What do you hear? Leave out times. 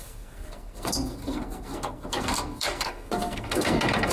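A 1969-72 Chevrolet pickup grille assembly being worked loose from its brackets and lifted off the front of the truck, with irregular knocks, clicks and clattering of the grille against the body.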